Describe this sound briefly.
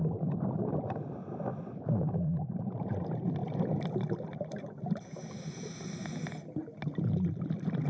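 Diver breathing underwater through a regulator: long stretches of bubbling exhalation.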